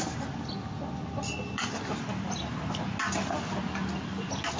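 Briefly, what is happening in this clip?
Metal spoon clinking and scraping against a stainless steel bowl as raw chicken wings are stirred with egg: irregular sharp clinks, a few of them louder.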